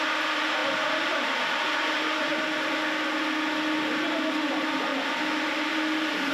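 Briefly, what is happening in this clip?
A motor running steadily and loudly: a constant hum with a rushing hiss, unchanging throughout.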